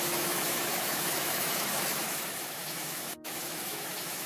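Heavy monsoon rain pouring steadily onto leaves and trees as a dense, even hiss. It eases slightly a little before the middle and cuts out for a split second twice near the end.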